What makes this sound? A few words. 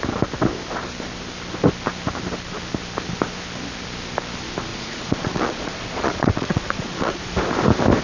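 clicks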